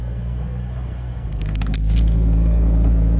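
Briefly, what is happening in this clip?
A Sherp amphibious ATV's Kubota four-cylinder turbodiesel runs at a steady pitch.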